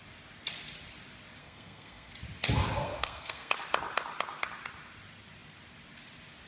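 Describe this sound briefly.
Kendo sparring: bamboo shinai clacking together in quick strings of sharp cracks, with loud drawn-out kiai shouts and stamping thuds on the wooden floor. It comes in three flurries.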